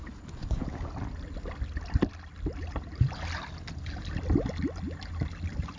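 Water gurgling and trickling into a fishing-float bottle as it is filled, with short bubbling notes that rise in pitch; the water is ballast for the tuntang float.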